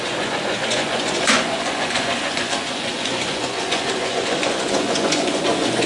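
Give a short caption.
Model trains running on a model railway layout: a steady hum of motors and wheels with clicking as they roll over rail joints and points.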